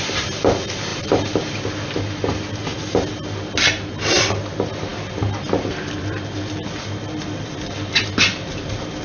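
A whisk stirring milk into a thick flour-and-carrot mixture in a nonstick frying pan: light scattered taps and scrapes against the pan, with a few brief hisses from the hot pan about three and a half seconds in and again near the end.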